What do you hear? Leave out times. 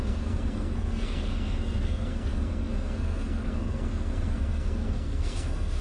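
Scania S650's V8 diesel engine idling steadily, heard from inside the cab.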